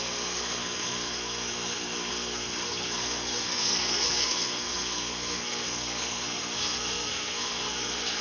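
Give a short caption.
Water streaming steadily from small return tubes into an aquaponics grow bed, a continuous splashing trickle over a low, steady hum.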